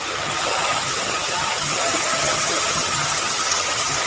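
Heavy rain pouring steadily onto a road, an even hiss at constant level.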